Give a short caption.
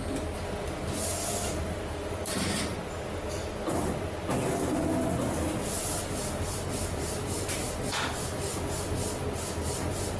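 Neixo A3 direct-to-garment flatbed printer at work.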